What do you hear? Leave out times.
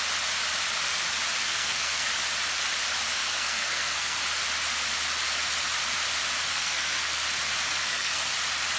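Creek water rushing over a small rocky cascade.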